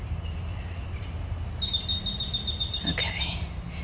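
Outdoor ambience with a steady low rumble, and a bird's high, thin trill starting about halfway through and lasting under two seconds.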